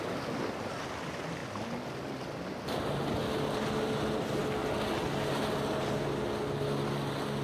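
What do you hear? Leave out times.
Boat engines running as boats pass through the inlet, over a constant rush of breaking surf and wind buffeting the microphone.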